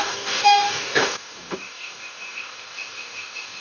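Cloth rustling with two short high squeaks, then from about one and a half seconds in, faint insect chirping: one high note pulsing about six times a second.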